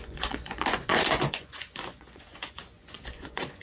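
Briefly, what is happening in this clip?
Plastic jerky pouch crinkling and crackling as it is shaken and handled to be opened.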